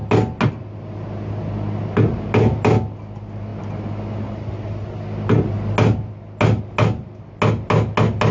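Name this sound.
hammer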